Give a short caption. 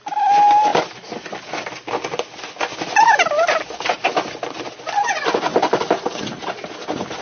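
Cardboard packaging being torn open and foam and plastic wrapping rustling and crinkling as a boxed folding steel bed is unpacked, with several short, high, wavering whines over it.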